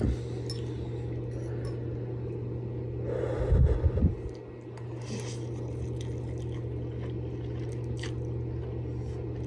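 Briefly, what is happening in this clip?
Eating noodles: a metal fork clicks and scrapes on a ceramic bowl.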